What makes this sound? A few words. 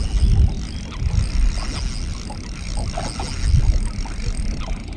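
wind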